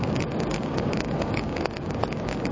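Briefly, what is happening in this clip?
Airbus A320 cabin noise on final approach.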